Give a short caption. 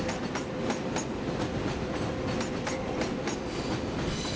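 A train of Budd R32 subway cars running on elevated steel track, with dense rumbling and clicks of wheels over rail joints. Wheels squeal on the curve, one steady pitch for much of the first two-thirds.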